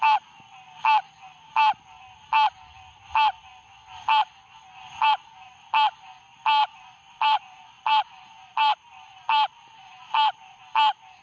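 American green tree frog (Florida green tree frog) calling: short calls repeated steadily about every three-quarters of a second, given by a male with his vocal sac inflated.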